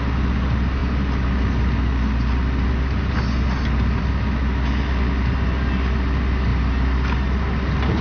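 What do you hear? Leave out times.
JCB 3DX backhoe loader's diesel engine running steadily, working the backhoe arm as it digs soil.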